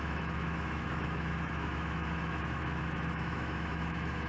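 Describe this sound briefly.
Diesel engines of an asphalt paver and the dump truck feeding it, running steadily at a constant pitch and level.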